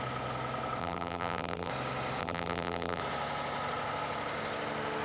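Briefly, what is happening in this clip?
Heavy diesel trucks of race car transporters.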